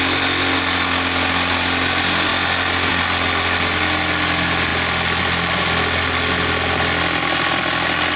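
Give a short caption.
Corded electric jigsaw running continuously as its blade saws through the rubber of a car tyre. The motor's tones waver and shift as the blade works.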